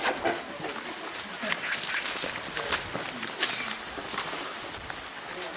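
Indistinct background voices, with scattered light taps of footsteps on stone paving.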